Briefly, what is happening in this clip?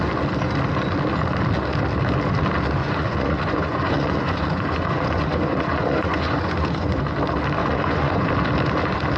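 Bicycle tyres rolling over a gravel path: a steady crunching noise scattered with many small clicks and rattles, picked up through a camera mounted on the handlebar stem.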